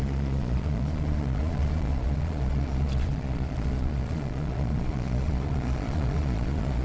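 Steady in-cab rumble of a 1994 Ford F-150 pickup cruising on an open road: its 302 V8 running evenly under tyre and gusty wind noise.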